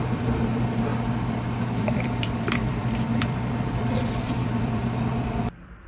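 Steady electrical hum of a running kitchen appliance, with a few light clicks and a short hiss from small handling sounds in the middle. The hum cuts off suddenly near the end.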